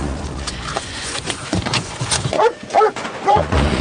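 Police dog barking and whining, a run of short calls in the second half, over a low rumble.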